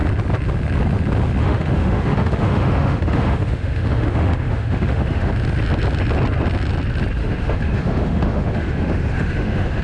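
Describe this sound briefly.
Loud, steady wind noise on the microphone of a camera riding on a moving motorcycle, mixed with the motorcycle's engine and tyre noise at road speed.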